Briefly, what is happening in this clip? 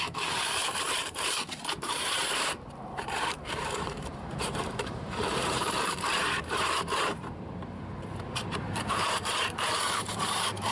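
The plastic housing of an old Genie infrared unit, with a pencil held against it, being dragged by hand along a rough concrete floor while the pencil scribes a line on a wooden garage door bottom. The result is a steady rasping scrape broken by a few brief pauses.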